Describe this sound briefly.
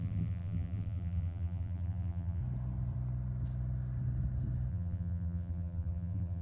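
A vehicle engine idling steadily with an even, low hum.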